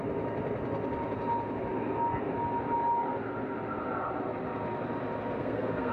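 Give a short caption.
Boeing 777 airliner's twin jet engines at takeoff power, heard from afar as a steady rumble with a faint high whine.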